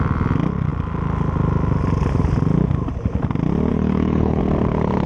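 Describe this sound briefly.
Dirt bike engines running under throttle, their pitch rising and falling as the riders speed up and ease off.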